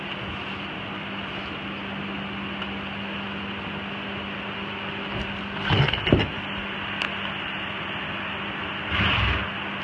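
Electric box fan running with a steady hum and rush of air. About five and a half seconds in come a few close knocks and rubs, and near the end a short breathy burst.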